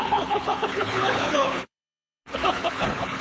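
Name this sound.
car engine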